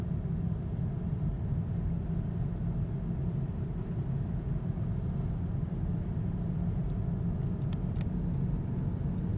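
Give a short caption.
Steady low rumble of a car driving on a snow-covered road, engine and tyre noise heard from inside the cabin.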